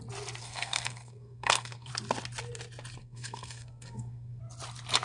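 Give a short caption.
Hand filling and pressing pine bark chips into a small plastic pot: irregular crunching, crackling rustles.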